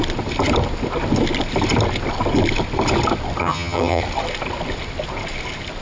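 Water lapping and slapping irregularly against a plastic kayak hull and its outrigger floats, with wind noise on the microphone.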